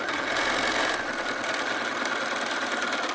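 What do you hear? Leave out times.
Bernina computerized sewing machine with a walking foot, stitching straight quilting lines through fabric and batting.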